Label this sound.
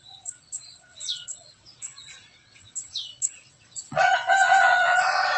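rooster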